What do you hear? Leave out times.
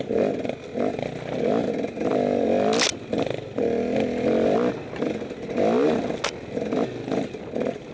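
Enduro dirt bike engine revving up and down, blipped on and off the throttle on a slow, rough singletrack, with a couple of sharp knocks of impacts early on.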